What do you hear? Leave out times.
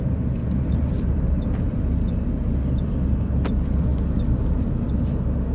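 Road noise heard inside a moving car's cabin at highway speed: a steady low rumble of tyres and engine.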